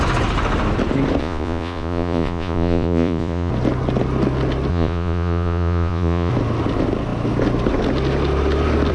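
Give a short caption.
Yamaha Fascino scooter's single-cylinder engine running under way, its pitch going up and down over and over as the throttle changes, with wind rumbling on the microphone.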